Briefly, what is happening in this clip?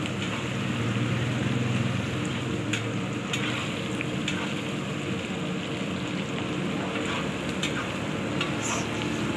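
Shredded cabbage hitting hot oil in a steel wok and frying with a loud sizzle that slowly eases as it cooks.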